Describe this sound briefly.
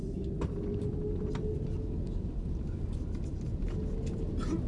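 Airbus A330-300 jet engines spooling up for takeoff, heard inside the cabin.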